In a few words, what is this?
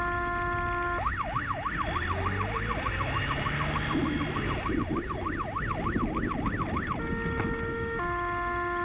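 police siren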